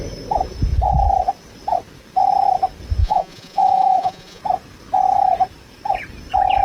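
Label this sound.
dove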